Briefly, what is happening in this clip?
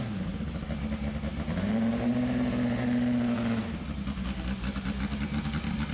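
Historic formula racing car engine revving.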